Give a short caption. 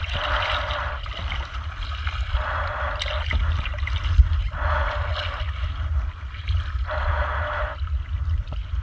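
Kayak paddle strokes in calm sea water.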